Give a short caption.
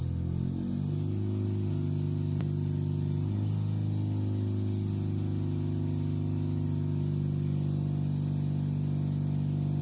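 Mazda RX-8's twin-rotor Wankel rotary engine idling just after a start following more than two years of sitting.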